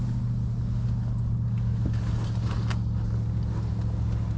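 A steady low motor hum, with a few faint clicks partway through.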